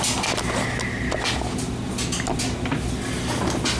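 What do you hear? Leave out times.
Light clicks and knocks of handling as a spotting scope is fitted onto a small metal tabletop tripod.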